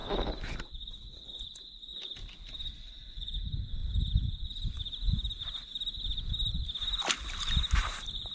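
Crickets chirping steadily in a continuous high-pitched trill, over a low rumble and a few scattered knocks and rustles.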